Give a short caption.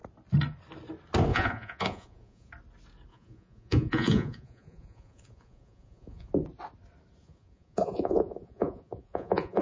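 Handling noises: irregular knocks, thuds and short rustles of objects being picked up and set down.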